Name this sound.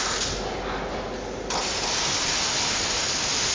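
welding arc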